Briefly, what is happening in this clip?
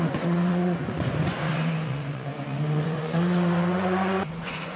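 Škoda Fabia R5evo rally car's turbocharged four-cylinder engine revving hard at full attack, its pitch climbing through each gear and dropping at every upshift. There are several runs.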